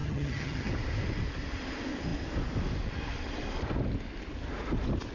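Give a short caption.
Wind buffeting the microphone during a mountain-bike ride: a loud, steady rumble with many small knocks and rattles scattered through it.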